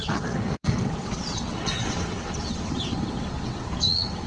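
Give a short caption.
Songbirds calling: short high chirps and quick sliding whistles, scattered irregularly, over a low steady background hiss. The sound drops out completely for an instant several times.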